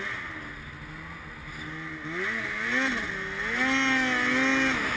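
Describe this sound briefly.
Snowmobile engine running under way, its pitch rising and falling as the throttle is opened and eased off again in several surges.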